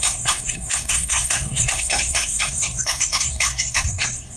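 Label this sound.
bird chicks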